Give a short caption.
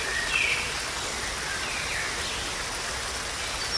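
Small rocky waterfall splashing steadily.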